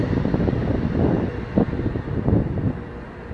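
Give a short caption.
A motor vehicle passing on a city street.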